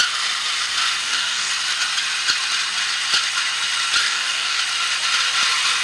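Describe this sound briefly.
Homemade belt-driven horizontal metal-cutting bandsaw running.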